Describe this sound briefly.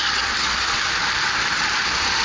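Honda GX270 single-cylinder four-stroke kart engine at racing speed, its pitch climbing along the straights and dropping away when the throttle is lifted for corners, several times over, over a steady rush of wind noise.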